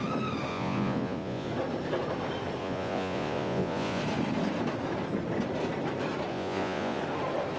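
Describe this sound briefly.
Freight train of hopper wagons rolling past, its steel wheels clattering steadily on the rails.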